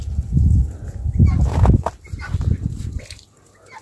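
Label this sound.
poultry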